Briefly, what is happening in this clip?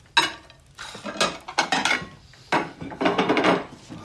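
Dishes and cutlery clinking and clattering: a run of separate knocks and clinks, a few with a brief ring.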